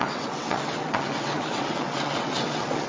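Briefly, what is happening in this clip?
Chalk writing on a chalkboard: a run of short scratching strokes and light taps as words are written out, over a faint steady low hum.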